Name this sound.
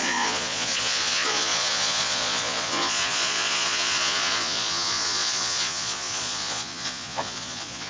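griddle sizzle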